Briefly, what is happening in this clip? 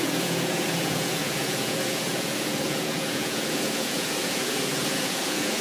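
Cleanvac BRS 320 automatic carpet washing machine running as it washes a foam-covered carpet: a steady machine hum with an even hiss over it, from its four brushes driven by geared motors.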